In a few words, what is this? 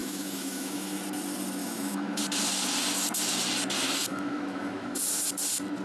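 airbrush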